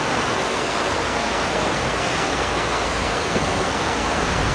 Penrith, UK - Under the M6 at Low Borrow Bridge, Tebay
Traffic overhead on the busy M6 motorway with drips falling down, Borrow beck flowing nearby, sheep under the motorway and Jackdaws nesting above.
16 May 2022, ~10:00